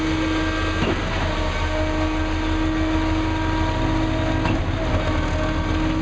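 Diesel engine of a concrete boom pump truck running steadily under load during a concrete pour, with a faint knock every three to four seconds.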